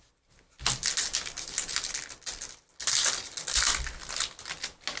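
Hockey card pack wrappers being torn open and crinkled by hand, in two stretches of crackling, with one sharp louder crackle about three and a half seconds in.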